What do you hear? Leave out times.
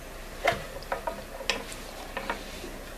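Crayon tapping on paper on a tabletop as a child draws a pig's eyes: a handful of light, separate taps.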